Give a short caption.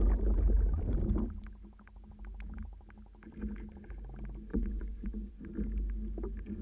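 Muffled water sound picked up by the GoPro in its waterproof housing on a BlueROV2 ROV.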